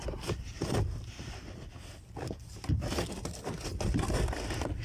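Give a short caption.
Irregular plastic clicks, knocks and scraping as hands work the cabin air filter cover free in the footwell of a Nissan Rogue / X-Trail.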